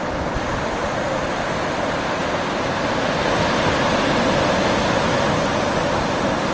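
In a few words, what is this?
surf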